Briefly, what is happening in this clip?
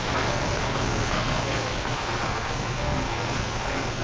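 Loud, steady hiss of rain, close enough to overload the recording, while an Infiniti sedan drives off on a wet road.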